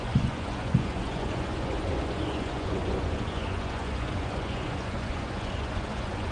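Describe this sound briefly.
Creek water running with a steady rush that changes abruptly several times.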